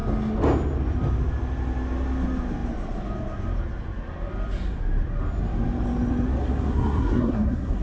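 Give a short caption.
Garbage truck's diesel engine revving up and down in slow swells as the truck works, heard from inside its hopper, with a few sharp metal clunks.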